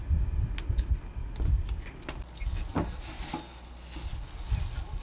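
Cooking sounds: noodles going into a pot of boiling water with scattered clicks, then a rustling as shredded vegetables are tossed by hand in a glass bowl and noodles are tipped in from a strainer. Low handling thumps run throughout.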